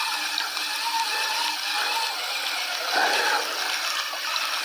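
Steady rushing of a small, shallow river's water, with a brief louder noise about three seconds in.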